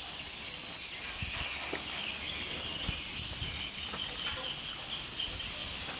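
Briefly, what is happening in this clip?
A large flock of edible-nest swiftlets twittering.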